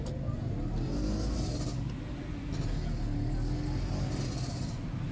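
Roadside traffic noise: a steady low engine rumble from passing vehicles, with three short bursts of high hiss.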